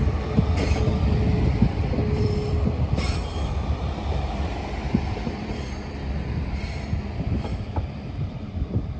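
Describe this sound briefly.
Class 195 diesel multiple unit pulling away: a steady rumble of engines and wheels on rail.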